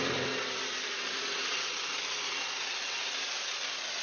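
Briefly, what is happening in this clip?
Pulling tractor's engine at full throttle as it launches and pulls the sled down the track.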